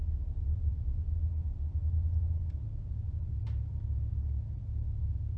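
Steady low mechanical hum, with two faint clicks about two and a half and three and a half seconds in.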